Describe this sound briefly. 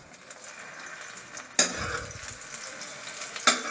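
Egg frying in oil in a wok.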